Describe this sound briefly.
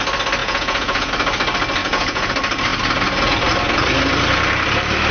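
Tractor diesel engine running steadily while the tractor is driven slowly, heard from the driver's seat.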